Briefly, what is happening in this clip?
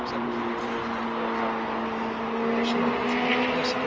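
An engine humming steadily.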